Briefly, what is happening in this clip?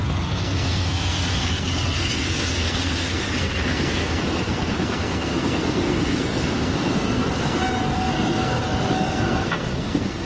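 Amtrak passenger train passing at speed, its wheels running over the rails.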